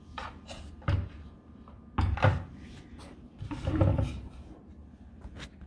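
A round wooden turntable carrying a small toy steam engine is turned by hand in several pushes, giving a handful of wooden knocks and short low rumbles. The two loudest come at about two and three and a half seconds in.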